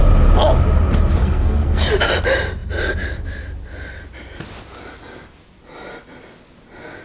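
A woman gasps as she wakes with a start, over a sudden deep boom that fades away over several seconds. Her breathing then settles into fainter breaths about a second apart.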